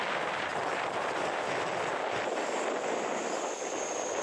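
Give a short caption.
Jet engines of an Aircalin Airbus A330neo taxiing past: a steady rush of engine noise with a faint high whine above it.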